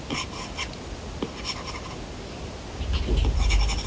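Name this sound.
stylus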